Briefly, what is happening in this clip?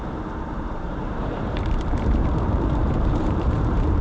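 Steady road and engine noise of a car driving on a freeway, heard from inside the cabin.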